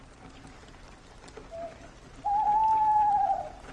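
Steady rain with scattered drop taps. Over it comes a long, steady, high-pitched tone, over a second long and dropping slightly at its end, with a brief shorter tone just before it.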